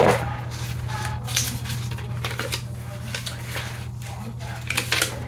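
Hands handling toy packaging and a paper leaflet: one sharp knock just after the start, then soft, scattered rustles and small clicks.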